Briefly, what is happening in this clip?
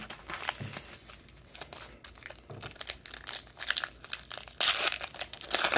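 Crinkling of foil trading-card pack wrappers as a stack of packs is handled and one is pulled free.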